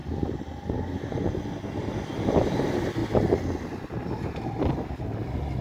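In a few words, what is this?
truck engine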